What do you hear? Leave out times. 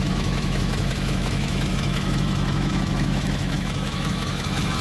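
The engine of a 1985 Chevrolet C70 truck idling steadily.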